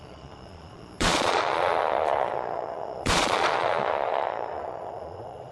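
Two .45 ACP pistol shots from a SIG P220, about two seconds apart. Each echoes and fades over a couple of seconds.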